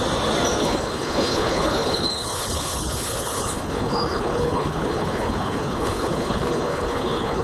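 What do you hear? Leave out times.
São Paulo Metro Line 1 train running into a station: the steady rumble of steel wheels on rail and motor noise, with a faint steady whine.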